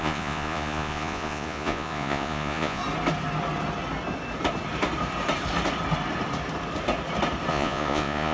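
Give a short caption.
Heritage railway passenger coaches rolling past at close range, their wheels clicking over the rail joints.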